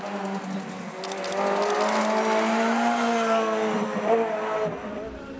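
Hillclimb race car's engine approaching at speed, revs climbing and dropping through gear changes, loudest from about one and a half to four seconds in and then fading.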